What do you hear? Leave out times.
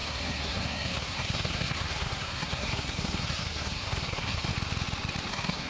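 Band sawmill running steadily, its blade sawing through a teak log, with a constant low engine hum under the cutting noise.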